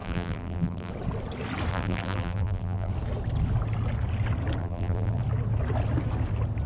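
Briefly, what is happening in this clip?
Canoe paddling: paddle strokes splashing and dripping in the water, with wind rumbling on the microphone throughout.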